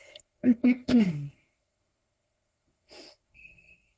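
A woman clearing her throat, three short voiced coughs about a second in, then a faint breath and a brief thin high-pitched tone near the end.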